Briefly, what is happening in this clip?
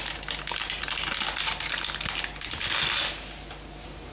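Packaging being handled.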